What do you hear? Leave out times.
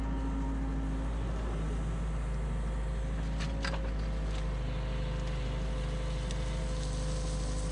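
New Holland Kobelco E50.2 mini excavator running steadily while working, its engine and hydraulics giving a constant low drone with a steady whine over it. A few sharp knocks come from the working arm and bucket.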